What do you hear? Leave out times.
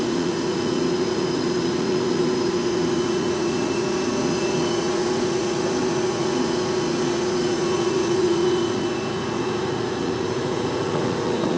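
Hurco VM1 vertical machining center running a program, its spindle turning at about 4,100 rpm: a steady machine hum with a whine made of several steady tones.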